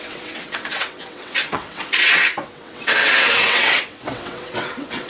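Palette knife scraping and spreading oil paint on canvas: a run of short strokes, with two longer, louder scrapes in the middle, the second lasting about a second.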